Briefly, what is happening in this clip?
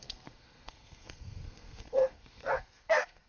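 Hunting hound barking.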